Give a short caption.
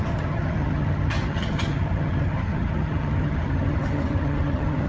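A fire engine's diesel engine running steadily, a low even drone with fixed tones.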